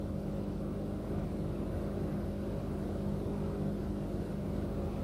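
Steady low machine hum with a constant low tone, the background running noise of an aquarium hall's pumps, filtration and ventilation.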